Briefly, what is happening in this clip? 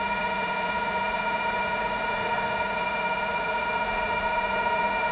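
A machine running with a steady whine made of several held tones.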